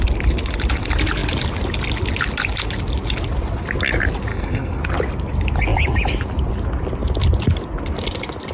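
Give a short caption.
Mute swan cygnets dabbling for seeds in shallow water.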